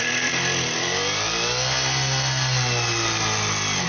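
Foredom flexible-shaft rotary tool running with a steady whine as it drills a hole into a point of a wooden piece. Its pitch rises and then falls back around the middle as the speed changes.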